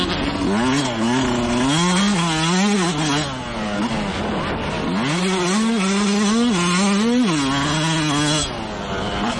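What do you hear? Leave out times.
Motocross bike engine racing: revving hard and backing off over and over, the pitch climbing through the gears and falling away each time the throttle is shut.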